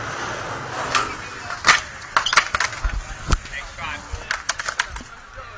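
Skateboard wheels rolling on concrete, then a run of sharp wooden clacks and slaps as boards hit the ground. The loudest is about two seconds in, with a few more through the rest.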